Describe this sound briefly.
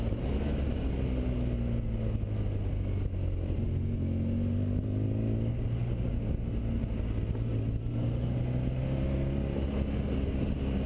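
Motorcycle engine running while ridden.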